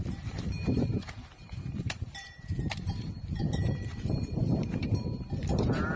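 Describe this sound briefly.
Goats and sheep bleating.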